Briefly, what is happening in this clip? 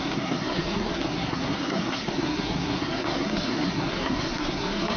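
A large aluminium pot of sour fish soup boiling hard with steady bubbling, stirred with a metal ladle.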